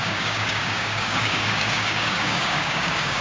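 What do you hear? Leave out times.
HO-scale model train running on the layout track: a steady rushing rumble of the model C57 steam locomotive's wheels and motor and its passenger coaches' wheels on the rails, growing a little louder as the train comes past, with faint clicks at the rail joints.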